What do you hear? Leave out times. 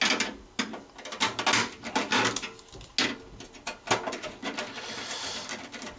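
Metal expansion-slot covers being worked out of a PC case by hand and screwdriver: scattered clicks, taps and rubbing scrapes of metal on metal. The covers are stuck and resist coming out.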